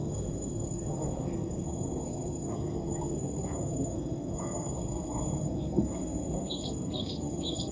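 Riverside ambience: a steady high-pitched insect drone over a low rumble, with a bird's short falling chirps repeating about twice a second near the end.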